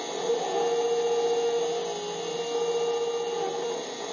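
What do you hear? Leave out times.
Milling machine end mill cutting the outer contour of a carburettor intake manifold from a metal blank: the spindle and cutter run with a steady whine that wavers slightly in pitch, over a continuous hiss of cutting.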